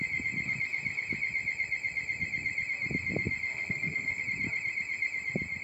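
Steady high-pitched ringing whine with a fast warble, the rails or overhead wires singing as a train approaches the station. Irregular low rumbling gusts sound underneath.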